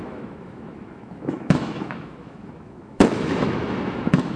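Mad Ox "Playin with Fire" consumer fireworks cake firing: sharp bangs about one and a half seconds in and again about three seconds in, with a smaller one a second later. Each bang is followed by a noisy trail that slowly fades.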